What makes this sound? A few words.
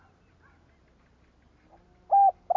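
dove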